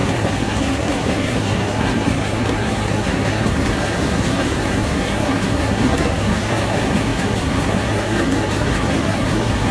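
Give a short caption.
Diesel engine of a small crawler bulldozer running steadily at high throttle as it churns through waterlogged peat mud.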